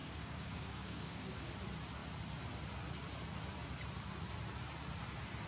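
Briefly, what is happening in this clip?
Steady background noise: a constant high hiss over a low rumble, unchanging throughout, with no distinct events.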